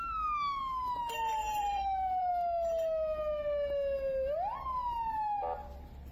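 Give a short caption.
Siren wail.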